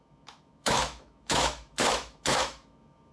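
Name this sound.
airsoft rifle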